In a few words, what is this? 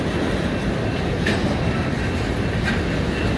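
freight train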